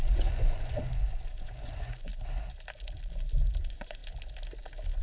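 Water moving past an underwater camera housing: a muffled low rumble with sloshing. Scattered short clicks come in from about one and a half seconds in.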